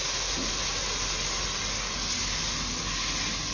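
About a cup of water just added to hot oil and vegetables in a large steel cooking pot, sizzling and hissing steadily as it boils off.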